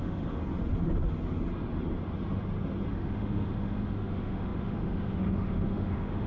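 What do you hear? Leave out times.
Steady engine, tyre and wind noise of a 2006 Toyota Innova with the 2.5-litre 2KD four-cylinder turbodiesel, cruising at around 140 km/h.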